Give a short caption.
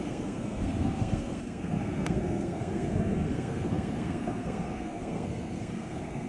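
Wind buffeting the microphone.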